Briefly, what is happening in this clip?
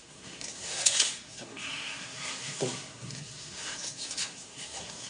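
Hand blade scraping and cutting through foam core and fiberglass, a run of irregular scrapes, rubs and small knocks as the foam is dug out of a notch.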